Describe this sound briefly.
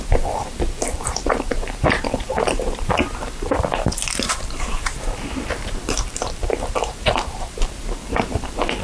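Close-miked eating sounds of a person biting into and chewing a cream-filled maritozzo bun: soft, wet chewing with many irregular clicks throughout.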